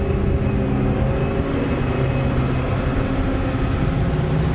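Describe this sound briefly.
John Deere self-propelled forage harvester running under load while harvesting maize: a steady, loud engine drone with a constant low hum.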